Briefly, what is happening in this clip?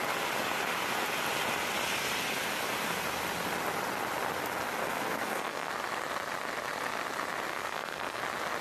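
Torrential rain pouring onto flooded pavement and standing water, a downpour of close to two inches an hour, making a dense, steady hiss.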